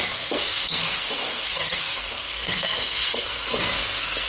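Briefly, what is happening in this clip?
Diced chicken sizzling as it fries in a pot.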